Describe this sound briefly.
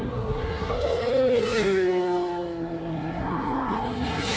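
Engines of vehicles lapping a race circuit, more than one heard at once, revving up and falling in pitch as they shift and pass.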